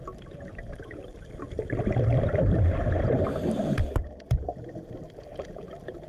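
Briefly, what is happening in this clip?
A scuba diver breathing through a regulator underwater.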